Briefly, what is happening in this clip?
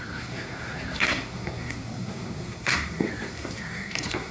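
Soft paratha dough being kneaded by a gloved hand in a stainless steel bowl: irregular squelches, slaps and clicks as the dough is pressed and folded.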